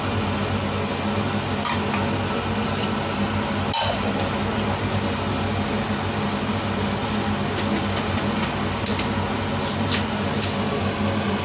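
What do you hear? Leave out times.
Tomato sauce simmering and bubbling in a frying pan over a steady low hum.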